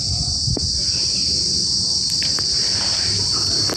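Steady high-pitched chirring of insects, one unbroken drone, with a single small click just under a second in.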